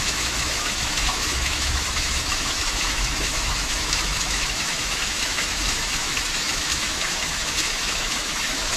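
Steady hiss of water patter with faint ticks and a low rumble underneath.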